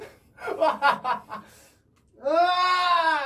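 Young men's voices during an arm-wrestling bout: a short outburst, then about a second of choppy laughter, then one long strained cry whose pitch rises and falls, the effort of pushing against the opponent's arm.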